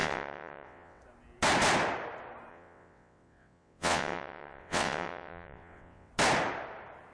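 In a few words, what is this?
rifle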